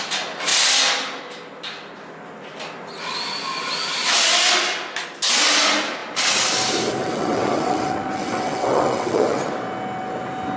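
Workshop teardown noise: scattered knocks and clatter of things being handled, with several short loud bursts of noise. From about six and a half seconds in, a steady low rumble with a thin steady hum takes over.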